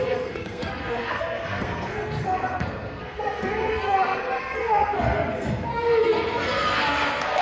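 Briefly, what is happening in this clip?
Basketball being dribbled on a hardwood gym floor, with indistinct shouting from players and spectators echoing in a large gym.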